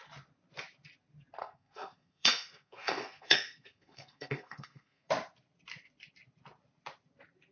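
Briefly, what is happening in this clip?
Cardboard trading-card boxes and pack wrappers being handled and tossed aside.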